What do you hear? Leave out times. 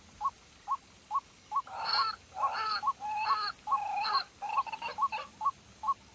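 Animal calls.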